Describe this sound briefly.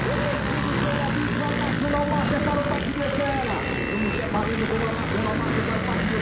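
Several trail dirt bikes' engines running and revving continuously as they race around a dirt track, mixed with voices.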